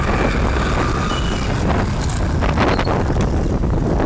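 Loud, steady wind rumble on the microphone of a phone filming from a moving two-wheeler, mixed with road and engine noise.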